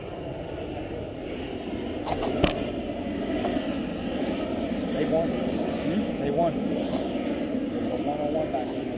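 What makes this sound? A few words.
chatter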